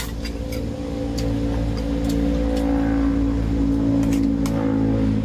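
A motor engine running nearby with a low, steady drone that grows louder about half a second in and holds there. Light clinks of spoons on metal bowls come through over it.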